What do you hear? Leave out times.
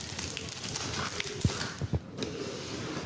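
Cardboard packaging being handled: continuous rustling and scraping of the box and its cardboard inserts, with a few sharp knocks.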